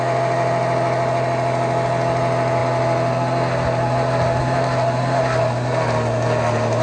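Small three-cylinder engine of a Mitsubishi Mighty Mits kei truck idling steadily, its note settling slightly lower about five and a half seconds in.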